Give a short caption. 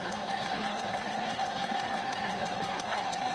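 Drill press running steadily, a steady hum with a fast, regular ticking, as its bit bores through a rubber hockey puck.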